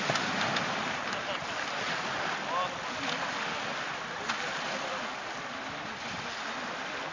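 Choppy water washing against a muddy shore, with gusting wind buffeting the microphone. Faint voices can be heard.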